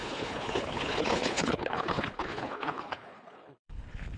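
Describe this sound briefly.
Mountain bike riding fast over a wooden boardwalk: tyres rattling and clattering over the slats.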